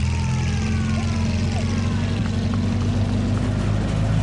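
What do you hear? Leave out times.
Engine of an M4 Sherman tank running as it drives past.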